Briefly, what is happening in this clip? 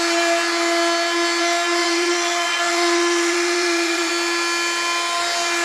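Electric detail sander running steadily with an even hum, its triangular pad rubbing over a rough, weathered wooden plank to clean off the old grey surface.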